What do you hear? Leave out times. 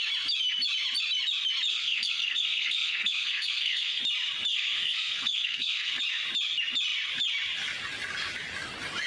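Barred rails calling.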